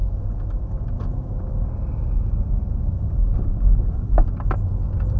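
Car engine and tyre rumble heard from inside the cabin as the car drives slowly along a street, with a couple of sharp knocks about four and a half seconds in.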